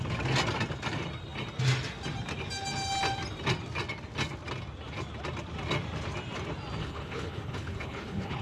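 Hand-cranked sugarcane juice crusher at work: its open gears and ribbed steel rollers clack irregularly as cane stalks are fed through and crushed. A horn sounds briefly about three seconds in, over a steady background din.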